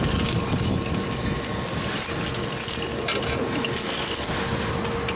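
Metallic jingling and clinking in quick clusters, from about half a second in to near the end, as small metal parts are handled, over a faint steady hum.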